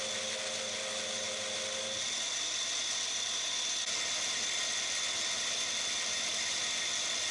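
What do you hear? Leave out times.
Cormak ZX 7045 milling machine running steadily, an end mill cutting into an aluminium block.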